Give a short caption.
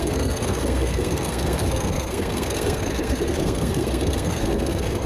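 Steady rushing of wind and water on the deck of a trimaran under sail, with a constant deep rumble underneath.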